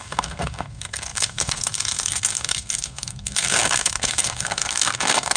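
Foil wrapper of a Topps baseball card pack being torn open and peeled back by hand: a dense crinkling and crackling with sharp snaps. It starts faint, builds about a second in, and is loudest in the second half.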